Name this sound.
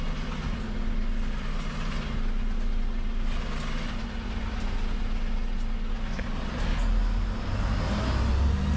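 truck engine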